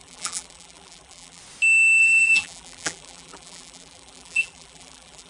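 Multimeter continuity beeper: one steady high beep lasting just under a second about two seconds in, then two short chirps later on, with a few faint clicks between them. The beep signals continuity, showing that a power cord prong is connected through to the supply's input terminal.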